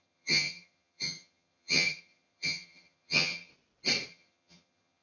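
A man's breathy laughter close to a headset microphone: seven short puffs of breath about two-thirds of a second apart, with silence between them.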